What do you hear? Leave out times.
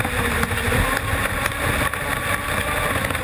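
Brushless electric motor of a radio-controlled speedboat running at speed, heard from on board.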